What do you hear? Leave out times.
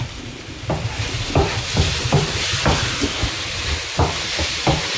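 Chopped onions sizzling in a frying pan on a gas hob, stirred with a wooden spoon that knocks against the pan now and then.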